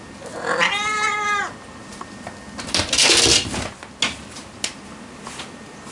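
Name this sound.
cat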